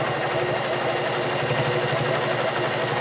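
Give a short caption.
Janome domestic sewing machine running steadily at a fast, even stitch rate, free-motion quilting through a layered quilt with a ruler foot.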